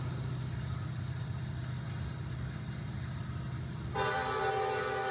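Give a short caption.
Freight trains rolling past at close range, a steady rumble and rail noise from the passing cars.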